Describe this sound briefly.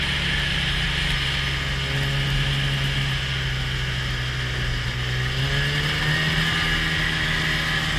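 Snowmobile engine running as the sled travels over snow.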